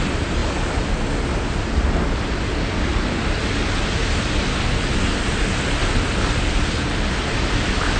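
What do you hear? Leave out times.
Storm wind blowing steadily, buffeting the microphone with a low rumble under an even noise.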